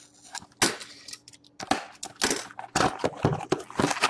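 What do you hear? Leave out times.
Plastic shrink wrap crinkling and tearing in irregular crackly bursts as it is slit and stripped off a cardboard box of trading cards.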